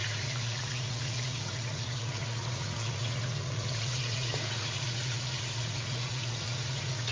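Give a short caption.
Breaded mackerel fillets deep-frying in hot oil, a steady bubbling sizzle. A steady low hum runs underneath.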